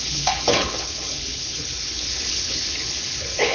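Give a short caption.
Food sizzling on a hot cast-iron sizzler plate, a steady hiss, with several sharp clinks and scrapes of utensils against the plate.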